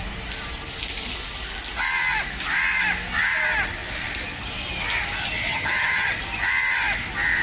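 A crow cawing six times, in two runs of three harsh calls about three seconds apart, over a low steady rumble.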